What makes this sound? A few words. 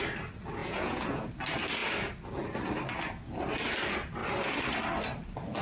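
scraping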